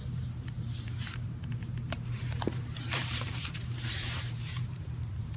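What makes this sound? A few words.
calligraphy brush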